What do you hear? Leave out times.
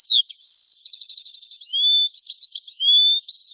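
Birdsong.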